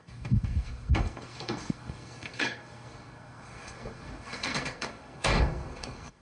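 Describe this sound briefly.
Handling noise from a phone being carried and moved: rubbing and several knocks and thumps against the phone.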